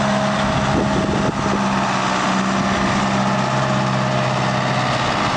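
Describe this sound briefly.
Tractor engine running steadily under load as it pulls a precision maize planter across the field.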